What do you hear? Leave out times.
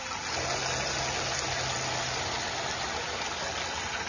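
Water running steadily into a bathtub as it fills.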